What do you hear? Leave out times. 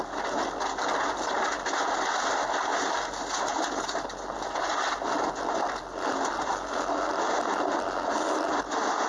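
Loose gravel and dirt crunching under the tyres and stones rattling against the underside of a Subaru Impreza, heard from inside the cabin at speed. It is a constant gritty clatter that swells and fades, with no clear engine note standing out.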